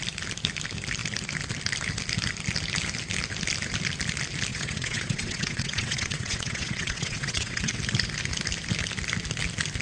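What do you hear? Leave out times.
A choir imitating a rainstorm with their hands: a dense patter of many finger snaps and hand sounds that builds steadily from faint to loud, like rain gathering strength.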